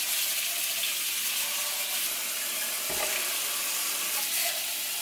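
Kitchen faucet running steadily, water pouring over canned beans in a colander in the sink, with a brief low thump about three seconds in.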